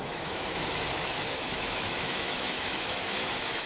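Three small metal geared motors driving omni wheels, whirring steadily as the robot rotates in place on a hard floor: an even, hissy whir.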